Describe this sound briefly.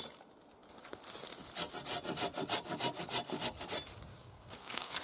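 Silky Zubat 330 curved pruning saw cutting through a log, worked one-handed in rapid back-and-forth strokes.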